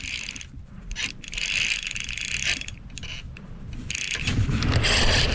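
Spinning reel's drag clicking in a rapid ratchet as a hooked golden perch pulls line off against a drag that has been backed off. A louder, lower rumble of handling noise comes in near the end.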